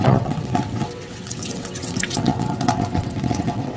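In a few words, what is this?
water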